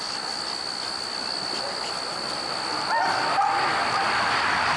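Four-week-old Kuvasz puppies give a few short whimpering yips about three seconds in, over a steady high-pitched drone of crickets. A hiss grows louder near the end.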